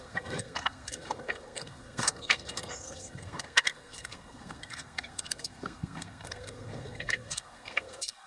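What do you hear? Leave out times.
Irregular clicks, clinks and light knocks as rubber roller wheels and copper spacer tubes are slid onto a lawnmower's roller shaft and set down on a rubber mat.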